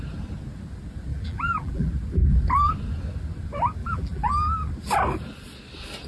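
A kitten mewing: about five short, high mews that rise and fall in pitch, coming in quick succession. A low thump about two and a half seconds in is the loudest sound.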